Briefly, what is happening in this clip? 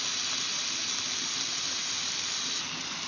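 Diced onion sizzling in hot oil in a steel pan.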